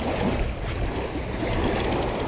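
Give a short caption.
Wind rumbling on the microphone over surf, with the whir and clicking of a conventional fishing reel being worked against a hooked fish.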